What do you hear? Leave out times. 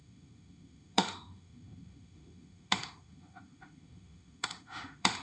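Computer mouse button clicks.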